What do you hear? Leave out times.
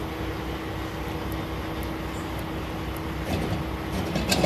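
A vehicle engine runs steadily, most likely the truck's diesel.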